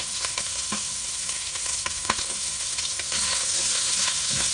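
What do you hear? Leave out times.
Fatty pork pieces sizzling in their own rendered fat in a stainless steel pot as chopped onion is added.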